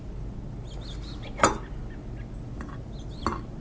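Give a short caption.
A metal fork clicking against a ceramic plate: a handful of sharp clicks.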